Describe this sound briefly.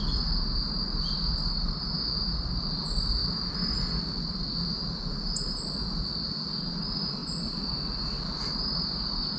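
Steady high-pitched chorus of crickets trilling without a break, with a faint low rumble underneath.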